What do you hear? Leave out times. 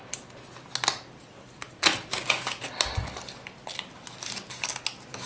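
A small clear plastic bag rustling and crinkling as it is opened by hand to get out a small hex key, with scattered light clicks and taps.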